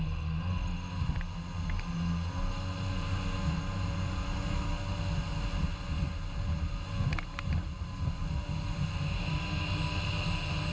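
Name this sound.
jet ski engine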